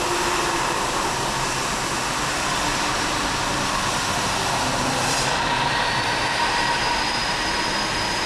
construction noise inside the dom cathedrale in the morning time
soundmap nrw - social ambiences and topographic field recordings